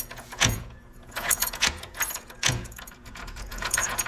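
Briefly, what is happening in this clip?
Metallic clicking and rattling from a door's knob lockset and newly fitted deadbolt being worked by hand.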